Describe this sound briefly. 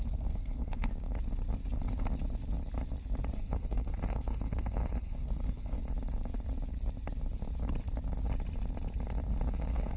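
Steady low rumble of tyre and road noise at highway speed on a rain-wet road, heard from inside the car's cabin, with faint scattered ticks of raindrops on the windshield.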